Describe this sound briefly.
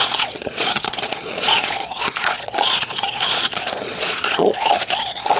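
Close-miked chewing of a mouthful of powdery refrozen ice: a dense, continuous run of crunches and fine crackles, with a few short pauses.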